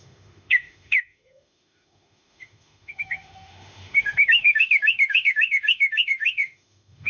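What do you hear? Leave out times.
Yellow-vented bulbul singing.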